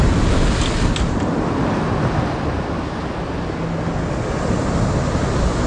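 Ocean surf washing on the beach with wind buffeting the microphone, easing a little midway and building again. A single short click about a second in.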